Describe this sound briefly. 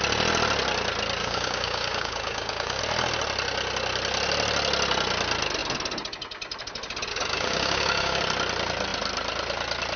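Powertrac 434 DS tractor's three-cylinder diesel engine working hard under heavy load as it pulls a loaded sand trolley through deep sand.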